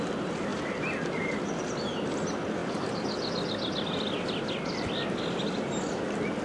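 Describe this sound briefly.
Steady rushing noise of river water and the wash of a passing inland motor cargo ship.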